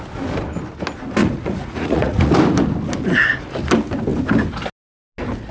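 Irregular knocks, clanks and scrapes of an old aluminium airplane fuselage as a man grips and pulls at the edge of a hatch opening, trying to climb in. The sound cuts out briefly near the end.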